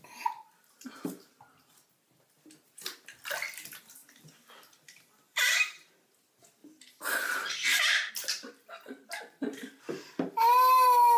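A baby laughing and giggling in breathy bursts while bath water splashes around him, ending in a long, loud, high-pitched squeal near the end.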